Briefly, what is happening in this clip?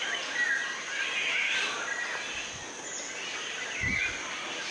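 Black-naped oriole calling in short curving notes, again and again, over a steady high insect drone.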